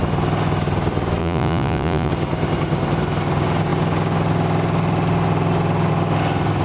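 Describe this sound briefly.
Aquatic weed harvester's engine running steadily while its pickup conveyor lifts floating hydrilla out of the water, with a thin high whine coming and going.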